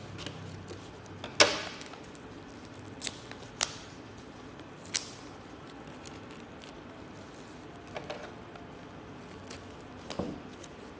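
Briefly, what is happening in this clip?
A tape-wrapped cardboard parcel being cut open with scissors and torn open by hand: scattered sharp snips, snaps and crinkles of tape and cardboard.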